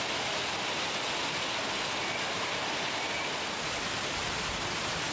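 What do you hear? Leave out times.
Heavy rain falling steadily.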